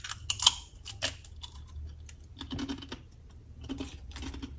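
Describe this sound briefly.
Biting into a crispy hard-shell corn taco.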